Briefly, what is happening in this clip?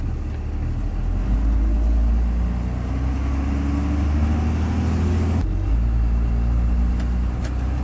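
First-generation Cummins 12-valve diesel pickup heard from inside the cab while driving.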